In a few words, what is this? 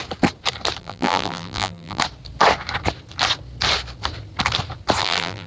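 dirt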